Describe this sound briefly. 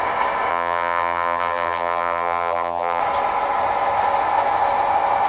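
HO scale model diesel locomotive's onboard sound system playing a steady engine sound with a few faint ticks, growing slightly louder, as the locomotive shoves cars back into the yard.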